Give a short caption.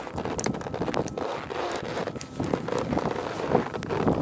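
Snowboard bindings being strapped in: scattered sharp clicks of the ratchet straps over rustling of jacket fabric and snow as the rider shifts on the ground.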